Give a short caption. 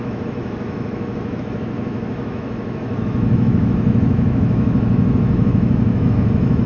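Jenbacher JMS 620 GS gas engine generator set running under load in mains-parallel operation at 1500 rpm.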